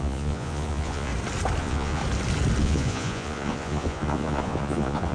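A vehicle running over a rough, rocky gravel road, with a steady low rumble, wind buffeting the microphone and irregular knocks and rattles from the jolting ride.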